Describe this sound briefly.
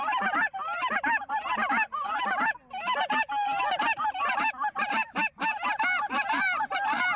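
A large flock of Canada geese honking, with many short calls overlapping into a dense, continuous chorus.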